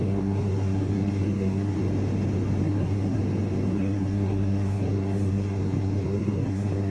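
Steady drone of an ATR 72's turboprop engines and propellers heard inside the passenger cabin: a deep, even hum under a wash of engine and airflow noise.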